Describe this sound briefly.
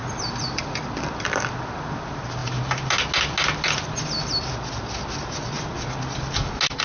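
A brush scrubbing a bicycle frame with white spirit: a few short spells of scratchy rubbing with gaps between.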